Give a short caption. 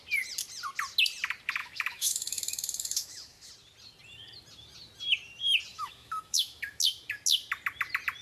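Common nightingale singing.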